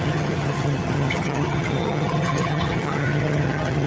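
Thick chocolate milkshake being poured from a mixer-grinder jar into a glass: faint pouring and dripping, with a couple of light clicks, one at the start and one about a second in.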